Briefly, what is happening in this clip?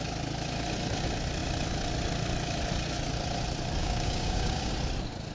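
Small go-kart engine heard from the driver's seat, running hard with its pitch slowly rising on the straights and dropping off a few times as the throttle is lifted for corners.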